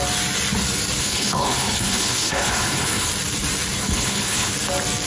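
Carrots, green beans and seafood sizzling steadily in a wok as they are stir-fried with a wooden spatula. The spatula knocks against the pan half a dozen times, and each knock rings briefly.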